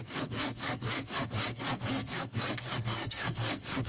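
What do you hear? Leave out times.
Small hand saw cutting through a dead, barkless tree trunk in fast, even back-and-forth strokes.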